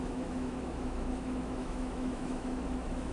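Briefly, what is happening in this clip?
City bus engine running steadily, heard from inside the cabin as the bus creeps along in traffic, with a constant low hum over the rumble.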